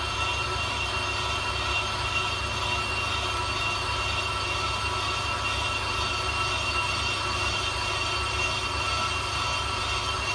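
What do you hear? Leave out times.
Ammco bench brake lathe turning a Kia Rio brake disc: the motor and spinning arbor hum steadily under a continuous metallic whine of several held high tones as the disc is resurfaced.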